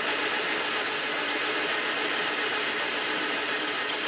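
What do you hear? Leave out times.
Metal lathe running steadily while a tool turns a small brass rod, with a steady machine whine.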